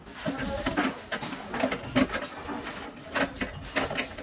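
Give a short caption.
Hand tools clicking and knocking against stainless-steel sheet and brass fittings as gas-stove valve fittings are tightened with pliers and a screwdriver, in a series of short, irregular clicks.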